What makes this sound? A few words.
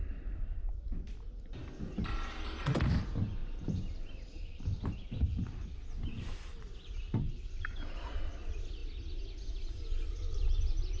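door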